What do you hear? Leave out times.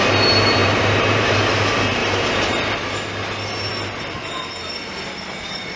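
Diesel locomotive hauling a passenger train slowly away.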